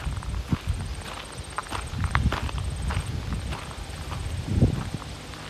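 Footsteps of a person walking across grass, irregular soft thuds and scuffs over a low rumble on the microphone.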